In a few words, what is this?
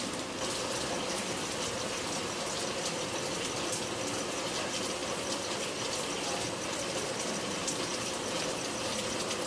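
water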